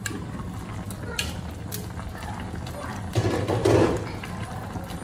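Glass pot lid lifted off a pan of chicken stew simmering in evaporated milk, the liquid bubbling softly, with a few small clicks and a brief louder clatter about four seconds in.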